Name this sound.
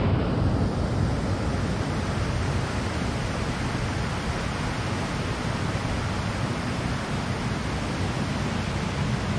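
rushing water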